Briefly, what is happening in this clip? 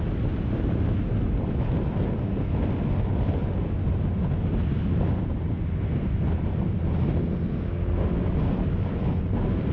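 Heavy wind buffeting on the microphone of a camera riding a moving vehicle, over a steady low engine hum.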